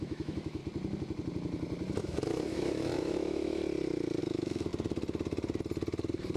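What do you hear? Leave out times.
Single-cylinder engine of a Kawasaki KLX250 dual-sport motorcycle idling steadily.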